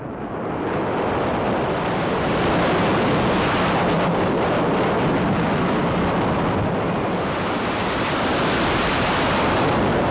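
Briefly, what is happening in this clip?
Roller coaster ride heard from the front seat: wind rushing over the microphone and the train running on the track at speed.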